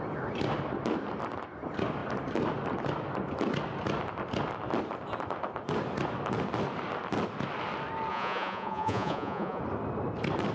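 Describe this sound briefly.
Fireworks salute: aerial shells bursting in many rapid, overlapping bangs.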